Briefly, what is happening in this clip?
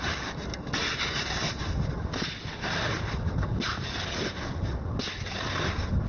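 Perforated metal sand scoop digging into wet beach sand and being shaken, the sand scraping and hissing through the scoop's mesh in repeated bursts.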